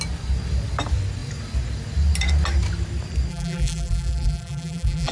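Wooden chopsticks clicking and clinking now and then against a glass serving bowl and ceramic bowls as noodles are lifted and served, a handful of short sharp clicks over a steady low rumble.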